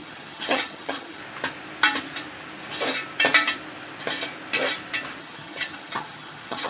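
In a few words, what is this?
spoon in pot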